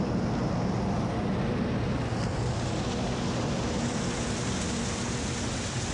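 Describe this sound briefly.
John Deere 3350 tractor's diesel engine running steadily under load while it pulls a Zmaj 222 corn picker at work.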